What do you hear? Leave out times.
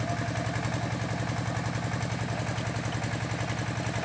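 Engine of an XY hydraulic core-drilling rig running steadily at an even speed.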